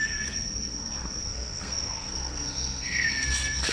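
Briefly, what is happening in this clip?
Steady high-pitched cricket trill, with a young white-rumped shama giving short falling chirps several times.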